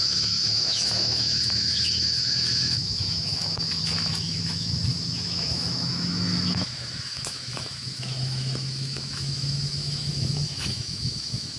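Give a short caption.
A steady, high-pitched chorus of insects buzzing, with scattered small clicks and snaps and a low hum underneath.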